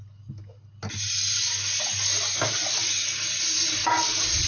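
Water pouring steadily into a kitchen sink, starting abruptly about a second in, with two light knocks: boiled pasta being drained.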